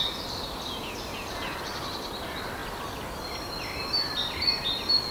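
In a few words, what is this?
bird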